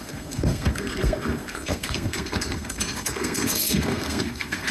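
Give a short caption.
Week-old Border Collie puppies making small grunts and squeaks amid soft rustling on their bedding.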